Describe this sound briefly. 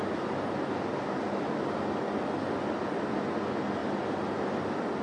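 Laminar-flow cabinet blower running steadily, a constant fan rush with a low motor hum.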